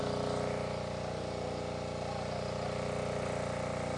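Motor-driven water pump running steadily, a constant drone as it pumps the muddy pond dry through a suction hose and foot valve.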